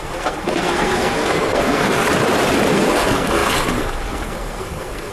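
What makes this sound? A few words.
water waves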